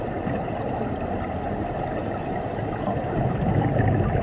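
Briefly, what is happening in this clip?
Underwater sound of a scuba diver breathing through a regulator.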